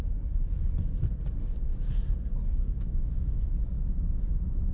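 Steady low rumble of a Toyota car driving, heard inside the cabin.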